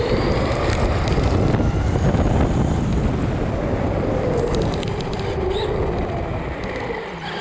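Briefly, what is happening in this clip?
Arrma Outcast 4S BLX's brushless motor whining up and down in pitch as the throttle is worked, over a rough rumble of tyres and drivetrain.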